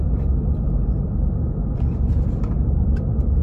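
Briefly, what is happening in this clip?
Steady low hum inside a parked car's cabin, with a few faint clicks and rustles of movement.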